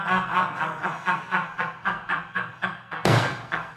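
Men laughing hard in rhythmic bursts of about four a second, with a sharp thump about three seconds in.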